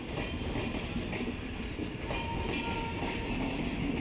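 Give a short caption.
Double-decker express coaches rolling past as the train pulls out, their steel wheels clattering over rail joints in a dense, irregular run of clicks.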